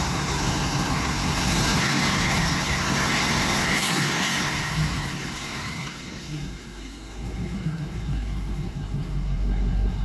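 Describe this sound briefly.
A 2005 Hummer H2's 6.0-litre LQ4 V8 running at idle.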